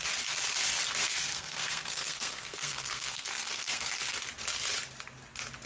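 Small clear plastic bags of diamond-painting drills crinkling and rustling as they are shuffled through by hand. The crinkling is busy and irregular, and thins out about four and a half seconds in.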